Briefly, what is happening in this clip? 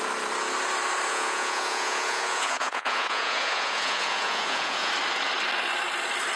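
Gasoline engine of a Norwood HD36 portable bandsaw mill running steadily under load as the band blade saws through an elm log.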